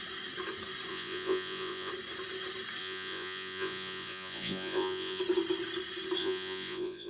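Bathroom tap running into a sink while cold water is splashed onto the face to rinse it after a shave. The flow stops near the end.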